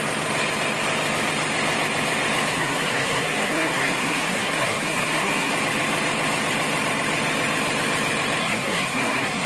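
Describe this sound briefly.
Marine diesel generator engine running at a steady speed: a loud, even drone that does not change.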